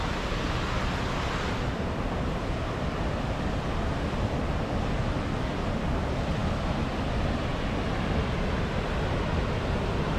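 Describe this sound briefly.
Steady road and tyre rumble of a car driving on an open road, with wind rush.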